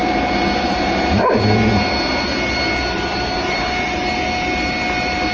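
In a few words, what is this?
vacuum cleaner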